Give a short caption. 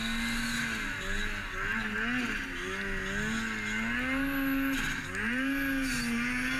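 Ski-Doo 850 turbo snowmobile's two-stroke twin, fitted with a Jaws exhaust can and a Silber blow-off valve, running hard under load in deep, heavy powder.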